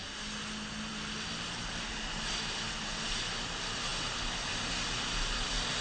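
Jet ski engine running steadily at speed, its pitch climbing back up right at the start and then holding, over the hiss of water spray and wind.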